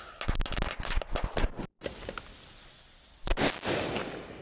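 Small firecrackers from a torn-up firecracker belt going off in a rapid string for about a second and a half, then, after a short gap, a single much louder bang about three and a half seconds in. Many of the little firecrackers burn out without exploding because their fuses were pulled.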